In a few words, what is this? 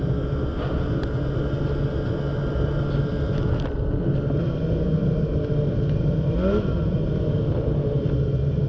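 snowmobile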